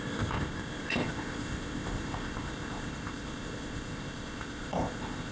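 A pot of doenjang stew simmering on a gas burner, a steady low hiss, as mushroom pieces are dropped into it by hand. A few sharp clicks and knocks break through it, the loudest about half a second in and near the end.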